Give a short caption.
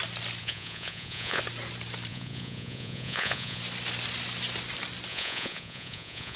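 Long-handled loppers snipping through sasa bamboo stems.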